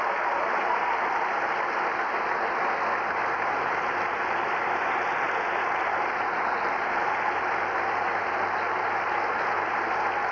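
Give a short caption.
Audience applauding steadily.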